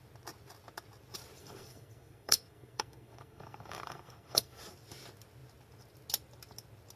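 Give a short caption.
Blade cutting the plastic shrink-wrap on a trading card hobby box: scattered sharp clicks and taps with short stretches of slicing and rustling.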